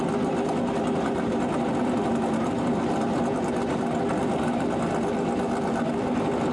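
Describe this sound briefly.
Corvette Daytona Prototype race car's V8 idling steadily, with an even, unchanging pitch.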